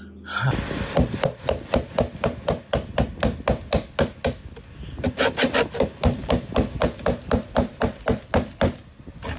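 Metal hand scraper scraping old silicone sealant off a pop-up camper roof in quick repeated strokes, about four or five a second, with a short pause midway.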